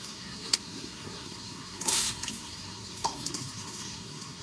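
Water poured from a plastic bottle into a stainless steel camping pot, trickling and splashing, with a short louder rush about two seconds in.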